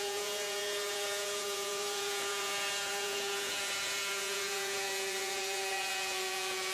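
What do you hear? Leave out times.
Motorcycle engine held at steady high revs, a constant high-pitched whine with a stack of overtones and no change in pitch.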